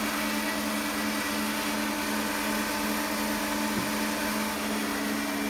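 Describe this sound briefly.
Transformer oil filtration plant running, its electric dirty-oil, clean-oil and vacuum pumps switched on.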